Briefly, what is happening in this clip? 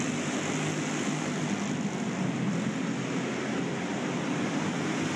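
Several go-kart engines running together on the track, a steady drone with no breaks.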